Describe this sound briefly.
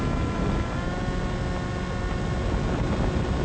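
Radio-controlled plane's motor and propeller heard from on board in flight: a steady whine of several tones over wind rush on the microphone.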